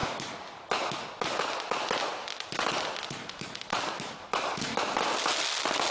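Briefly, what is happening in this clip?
A 61-shot, 30 mm bore firework cake firing.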